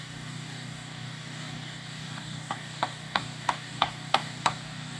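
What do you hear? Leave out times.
Hammer driving nails into wooden bracing boards on a stone chimney.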